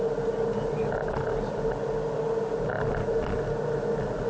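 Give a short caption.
Car driving, heard from inside the cabin: steady engine and road noise with a constant hum, and a few short knocks or rattles along the way.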